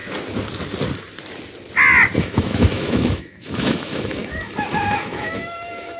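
A rooster crowing near the end: a drawn-out cock-a-doodle-doo whose last note is held. It is preceded about two seconds in by a short, loud call from a chicken. Underneath is the soft rustle of chopped dry fodder being stirred by hand.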